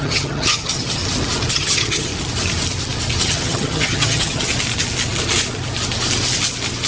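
Sugar sprinkles rattling in a plastic flip-top shaker as it is shaken over an iced cookie, pattering onto the cookie and parchment paper in a quick, irregular run of small ticks.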